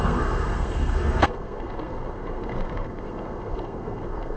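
Dashcam recording of a car's engine and tyre noise on the road. About one and a half seconds in, it cuts abruptly with a click to a quieter recording of a car cruising on a highway, heard inside the cabin, with faint ticking rattles.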